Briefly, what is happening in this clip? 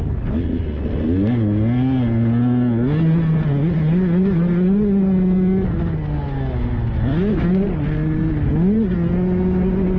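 Husqvarna 125 cc dirt bike engine ridden hard, the engine note climbing under throttle and dropping off several times, with quick drops and blips between the long pulls.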